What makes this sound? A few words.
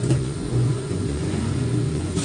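sewing machine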